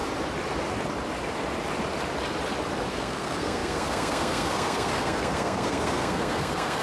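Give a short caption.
Soft ocean waves washing onto a beach.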